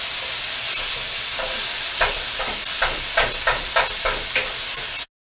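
Ground pork sizzling in a frying pan, with a plastic meat chopper scraping and tapping against the pan in a quick series of strokes from about two seconds in. The sound cuts off suddenly near the end.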